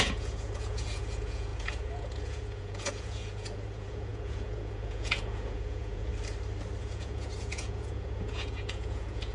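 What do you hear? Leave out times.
Paper and thin cardboard being handled: a small paper sleeve slid open and its contents pulled out, making scattered light rustles and sharp little clicks over a steady low background hum.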